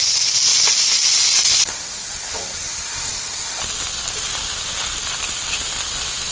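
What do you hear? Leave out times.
Slices of marbled hanwoo chuck flap and sirloin frying on a hot griddle pan.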